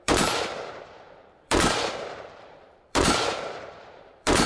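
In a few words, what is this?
rifle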